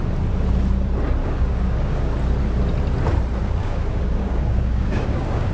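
Boat engine running steadily at idle, a low hum, with wind on the microphone and water noise over it.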